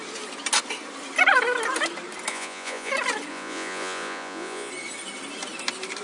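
Hand work on an opened LCD TV during reassembly: a few sharp clicks and knocks from handling its parts, mixed with short wavering pitched sounds.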